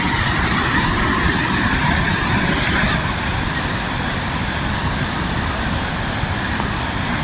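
Steady rush of falling and flowing water from a waterfall and its stream, an even roar with no pauses.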